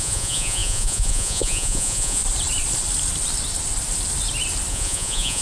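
Outdoor summer ambience: a steady high insect drone, with short bird chirps every second or so.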